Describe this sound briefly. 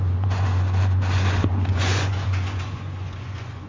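Dark ambient drone from a film score.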